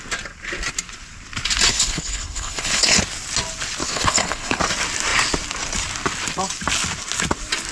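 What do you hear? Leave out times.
Steel shovel scraping into dry stony soil and tossing earth and stones onto a pile, a continual run of scrapes with gravel rattling and clinking.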